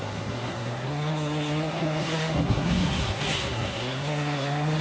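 A distant engine droning with a steady low hum that steps up in pitch about a second in and then holds, over a hiss of wind that swells now and then.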